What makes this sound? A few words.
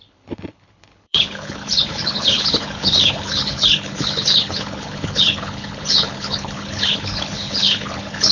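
birds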